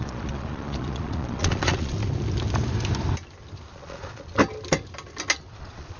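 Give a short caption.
Wood fire burning in a stone fireplace.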